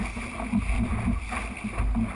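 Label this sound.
sailboat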